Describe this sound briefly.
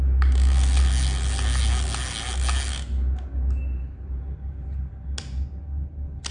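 Yashica Mat 124 camera mechanism worked by hand.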